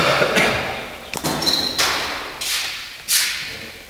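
Rocks thrown hard into a corner of a bare tiled room, about six sharp thuds over three seconds, each echoing off the walls.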